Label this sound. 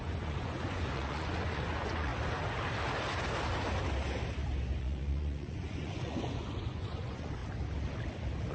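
wind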